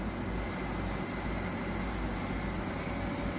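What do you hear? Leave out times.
Komatsu PC200-7 excavator's diesel engine running steadily under working load.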